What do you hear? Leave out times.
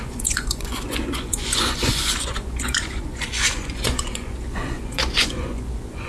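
Close-miked chewing of a chocolate-glazed mini sponge cake, with many small, sharp wet mouth clicks and smacks throughout.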